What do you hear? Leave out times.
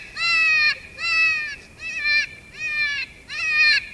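A predator call sounding a prey distress cry to call in coyotes.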